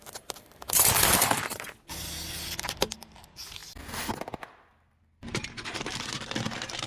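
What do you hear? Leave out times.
A car tyre crushing a succession of objects on pavement, close-miked: a series of separate loud cracks and crunches.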